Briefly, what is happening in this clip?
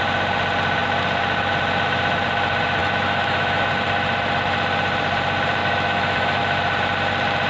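Electric arc welding on steel plate.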